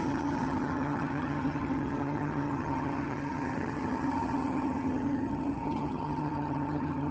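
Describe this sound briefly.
Twin Evinrude E-Tec 115 two-stroke outboard motors driving an aluminum landing-craft boat at speed, with a steady engine note and rushing water.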